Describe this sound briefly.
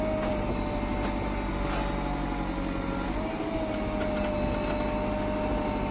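JCB backhoe loader's diesel engine running steadily, with a higher whine over it that wavers up and down in pitch.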